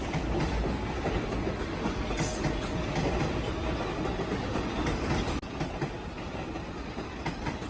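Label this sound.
subway train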